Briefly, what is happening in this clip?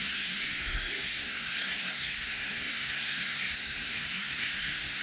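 Steady, even high-pitched hiss of an insect chorus in a summer forest, running without a break.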